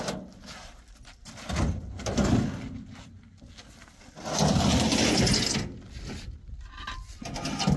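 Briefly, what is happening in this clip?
Irregular knocks and clatter of building blocks being handled.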